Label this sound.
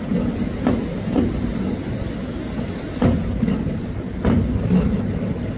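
fireworks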